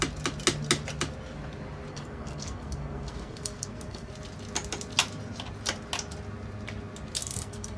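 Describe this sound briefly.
Hand tools clicking and clinking against metal as an alternator is bolted into an engine bay.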